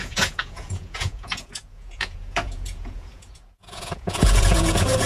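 A few light clicks and taps of tools being handled, then, after a short pause near three and a half seconds in, a hacksaw starts sawing through the shaft of an electric boat motor, with a couple of low knocks.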